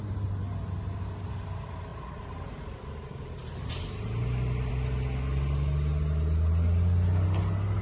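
Diesel engine of a fire engine pulling past close by, its low note growing louder in the second half. A short, sharp hiss of air about three and a half seconds in.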